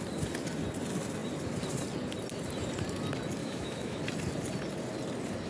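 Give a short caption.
A red squirrel clambering on a spruce trunk and taking a nut from a gloved hand: scattered sharp clicks and scratches.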